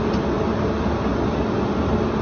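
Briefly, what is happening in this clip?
Steady cabin noise of a CRJ-200 regional jet in flight: airflow over the fuselage and its two rear-mounted GE CF34 turbofans, heard from a window seat inside the cabin. An even, deep rush that holds level throughout.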